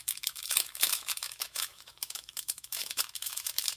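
A clear plastic packaging sleeve crinkling as it is handled, heard as a dense run of small, irregular crackles.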